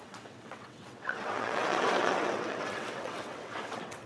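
A sliding classroom blackboard panel rumbling as it is moved, swelling for about a second and then fading over the next.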